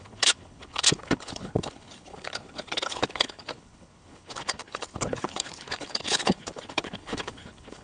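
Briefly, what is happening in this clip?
Irregular knocking, clicking and clattering of wooden boards and steel brackets being handled and fitted together while a workbench frame is assembled.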